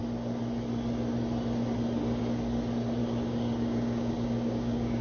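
Room tone: a steady low hum with an even background hiss and no distinct event.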